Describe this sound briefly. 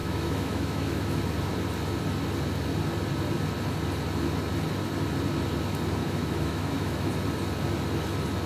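Steady low mechanical hum with a few faint, steady high whines above it, unchanging throughout.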